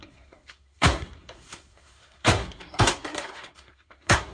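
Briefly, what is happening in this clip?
Security screen door being hit and pried at with a pry bar during a forced-entry attack.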